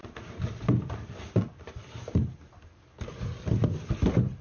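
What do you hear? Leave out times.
Cardboard box being shoved along a wooden floor in fits and starts: scraping and bumping in several bouts with short pauses between them.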